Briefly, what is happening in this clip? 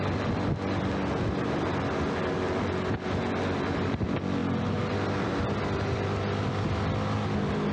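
Yamaha underbone motorcycle's single-cylinder engine running on the move.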